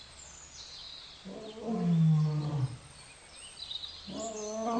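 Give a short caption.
Lion roaring bout.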